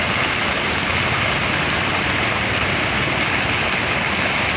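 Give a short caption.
Garden pond fountains splashing steadily, a constant rushing hiss of water jets falling back into the pond.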